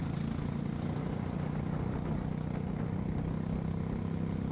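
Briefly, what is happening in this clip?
Racing kart engine running hard at speed, its pitch rising and falling slightly as the kart goes through the corners, with steady wind noise on the onboard camera microphone.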